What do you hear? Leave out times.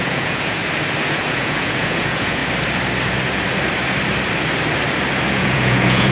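Steady road traffic noise with vehicle engines passing.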